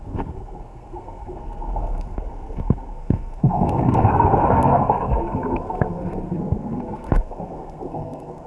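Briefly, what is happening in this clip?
Underwater ambience picked up by a camera in a waterproof housing: a steady, muffled rumble.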